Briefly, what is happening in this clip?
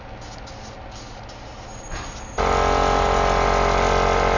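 A few light clicks.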